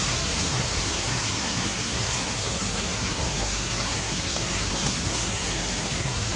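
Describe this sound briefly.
Steady, even hiss of outdoor ambient noise with no distinct calls or knocks in it.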